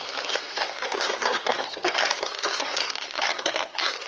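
Crinkly metallic-looking plastic packaging being handled and pulled out of a graphics card box: a dense, irregular crinkling and crackling that goes on throughout.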